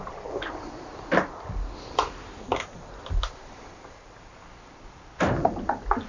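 Clothes iron being moved, set down and picked up on a padded ironing board while a strip of fabric is pressed: a few separate knocks and clicks, then a quick run of clicks and rattles about five seconds in.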